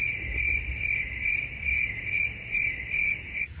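Cricket chirping, a high trill that pulses about three times a second and stops shortly before the end, over a faint low rumble.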